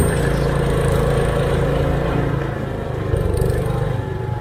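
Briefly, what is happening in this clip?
Garden tractor engine running under load as it drags a weight-transfer pulling sled, the sled's metal frame rattling along.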